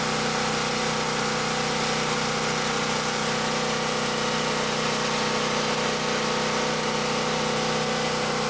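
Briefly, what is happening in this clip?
Champion 4000-watt portable generator (model 46514) with its small single-cylinder gasoline engine running steadily, under load from a 1000-watt electric heater. The engine hum echoes in a warehouse.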